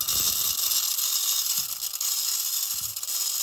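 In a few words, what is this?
vacuum cleaner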